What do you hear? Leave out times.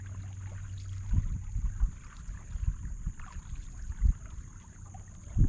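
Canoe paddle strokes: the blade dipping and pulling through the water with drips, splashes and irregular light knocks, and water washing along a Wenonah J-210 racing canoe's hull, over a steady high-pitched drone.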